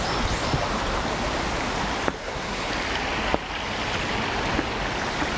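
Steady rush of a shallow ravine stream running over rocks, with two sharp knocks a little over a second apart near the middle.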